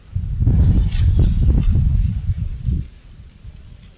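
Wind buffeting the microphone: a loud, low rumbling gust from about half a second in until about three seconds, with a few faint clicks mixed in.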